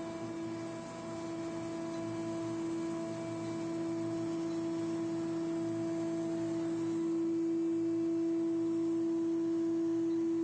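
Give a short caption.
A medium-frequency induction melting furnace installation under full power, with heat on and about 9 MW drawn, giving a loud, steady electrical hum with one clear tone and its overtones.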